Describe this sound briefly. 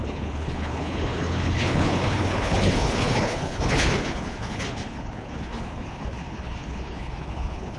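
Steady urban traffic rumble.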